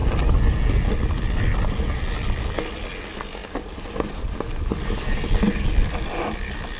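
Mountain bike coasting on a dirt trail, its rear freehub ratchet clicking, over a steady rumble with scattered knocks from the bike rolling over the trail.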